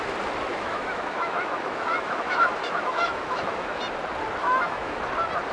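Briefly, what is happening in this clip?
A flock of birds calling, many short honking calls overlapping continually over the steady wash of water on the shore, with a few sharp clicks.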